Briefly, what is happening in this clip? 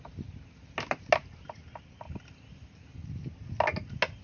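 A few sharp knocks and clicks from fishing tackle being handled in a small boat.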